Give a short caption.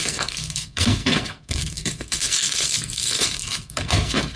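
Packaging on sealed trading-card boxes being torn and crinkled by hand, in repeated bursts of rustling and tearing.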